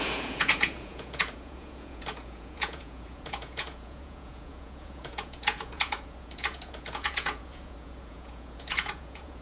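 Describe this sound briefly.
Computer keyboard keys tapped in short, irregular bursts as Blender shortcuts are entered, over the steady low hum of a room fan.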